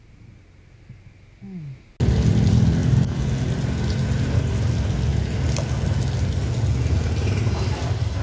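Steady street noise of motor traffic on a wet road, cutting in abruptly about one and a half seconds in after a near-quiet start.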